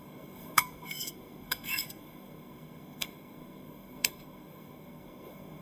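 Tableware clinking during a meal: a handful of short, sharp clinks of a utensil against a plate or bowl, the loudest about half a second in. A steady low hum runs underneath.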